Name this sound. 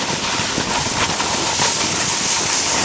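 wind noise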